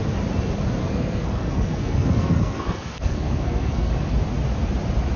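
Steady rushing of water from Niagara's Horseshoe Falls pouring down close by, heard from the tunnels behind the falls, with a short dip about three seconds in.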